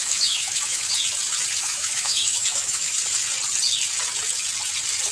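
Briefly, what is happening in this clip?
Small garden pond waterfall: water pouring over a stone ledge and splashing steadily into the pond.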